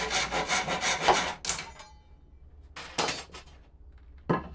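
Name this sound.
hand saw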